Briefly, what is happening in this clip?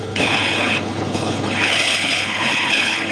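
Metal lathe turning slowly with a steady motor hum.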